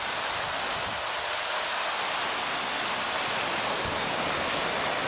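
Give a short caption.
A tall jet fountain shooting water high into the air, its spray falling back and splashing into the pond: a steady, unbroken rush of falling water.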